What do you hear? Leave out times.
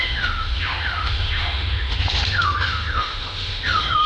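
An animal calling over and over.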